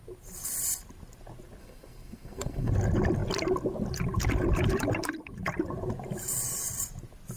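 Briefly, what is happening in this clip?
Underwater water noise.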